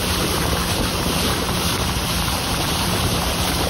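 Motorboat under way at sea: a steady low engine hum under wind buffeting the microphone.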